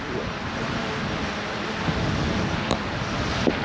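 Steady outdoor wind noise on the microphone, broken by a few small sharp clicks, the sharpest about three seconds in.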